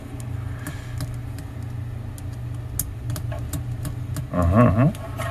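Light, scattered ticks and clicks of a screwdriver and small screws being worked in a cassette deck's transport mechanism, over a steady low hum. A brief vocal sound comes in near the end.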